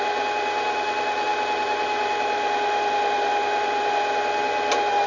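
Singer Heavy Duty sewing machine's motor running at a steady speed to wind a bobbin, a steady whine. Right at the end it falls in pitch as the motor slows to a stop.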